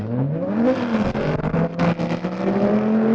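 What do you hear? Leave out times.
Supercharged C8 Corvette V8 with a Corsa exhaust, driven hard: the revs swing quickly up and down.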